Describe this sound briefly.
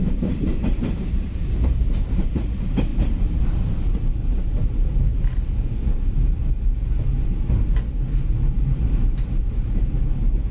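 Running noise of a diesel local train heard from inside the carriage: a steady low rumble with occasional faint clicks of wheels passing over rail joints.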